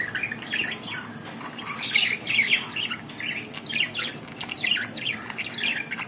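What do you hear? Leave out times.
Budgerigars chattering: a constant stream of rapid, short, high chirps and squawks.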